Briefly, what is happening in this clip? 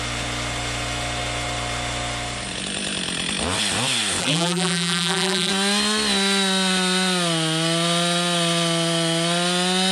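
Husqvarna 555 two-stroke chainsaw idling steadily.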